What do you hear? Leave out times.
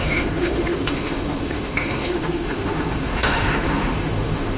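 A spatula scraping and tapping against a frying pan and plate as paste is added to a curry and stirred in, with the pan simmering steadily underneath. About ten sharp clicks come at irregular moments.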